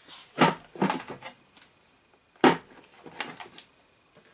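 Scattered knocks and clicks of hard plastic parts as an RC buggy's body shell and roll cage are handled on a workbench, with the sharpest knock about two and a half seconds in.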